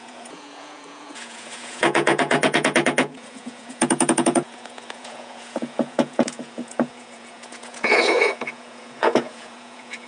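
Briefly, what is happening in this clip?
Steel parts of a Gressel cast-iron machine vise being handled and fitted together: bursts of rapid metallic clicking.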